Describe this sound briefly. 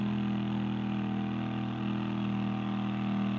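Modified pulling garden tractor's engine held at full throttle, hauling the weight sled down the track, growing louder as it comes closer.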